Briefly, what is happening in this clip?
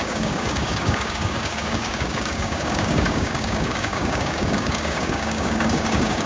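Steady rain-like hiss of a pole-and-line tuna boat's water sprays and the churned sea, with the boat's engine running underneath. Scattered sharp knocks come through it.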